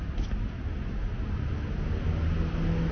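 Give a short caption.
City street traffic: passing cars with steady tyre hiss and engine hum.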